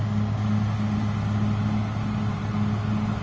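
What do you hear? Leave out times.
CAT D6R XL bulldozer's diesel engine running at a steady pitch while the dozer pushes a load of earth with its blade: a constant low drone.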